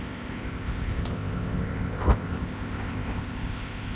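A car tailgate being unlatched and swung open, with a short click about two seconds in, over a steady low rumble.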